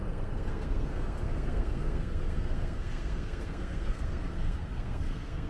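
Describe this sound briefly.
City street traffic: motor vehicles passing.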